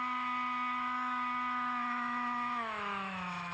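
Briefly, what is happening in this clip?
Electric motor and propeller of an AXN Floater Jet RC plane, heard from a camera mounted on the plane.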